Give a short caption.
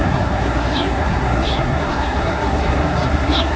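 Distant TEP70 diesel locomotive working under power as it approaches, a faint steady low drone from its engine. Several short high chirps of small birds sound over it.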